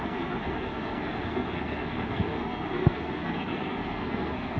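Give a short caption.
Steady low hum of road traffic and a nearby idling vehicle.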